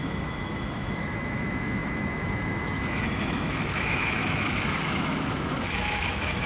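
An RC4WD Trailfinder 2 scale crawler's electric motor and gears whine as it creeps over loose sand, starting about halfway through. Wind rumbles on the microphone throughout.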